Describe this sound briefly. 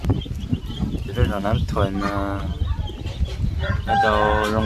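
A rooster crowing.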